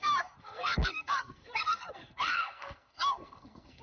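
Women yelling and shrieking in a physical scuffle: a string of short, high-pitched cries, with a dull thump about a second in.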